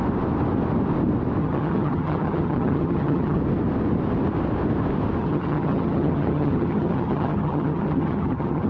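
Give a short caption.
Car driving at freeway speed: a steady low rumble of tyres on the road.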